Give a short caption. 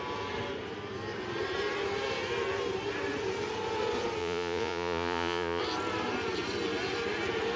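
Several dirt-track race car engines running hard together around the oval. Their overlapping pitches rise and fall as the cars speed up and slow down through the laps.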